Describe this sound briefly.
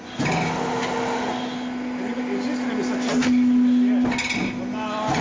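Sheet-metal guillotine shear running with a steady hum.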